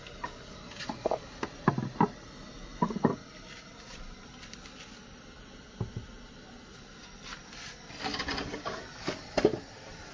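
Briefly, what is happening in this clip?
Water splashing and pouring as palm nut fruits are rinsed in a metal pot and water is run from an outdoor tap, with clusters of sharp knocks later on.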